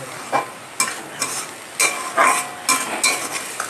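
A spatula stirring pointed gourds in masala in a kadai, knocking and scraping against the pan about every half second, some strikes ringing briefly, over a faint sizzle.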